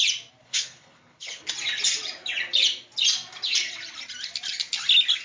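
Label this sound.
budgie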